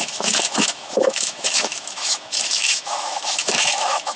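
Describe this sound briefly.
Rustling and scraping of a large cloth towel being handled and draped over a car's front wheel, in irregular bursts with a few sharp knocks.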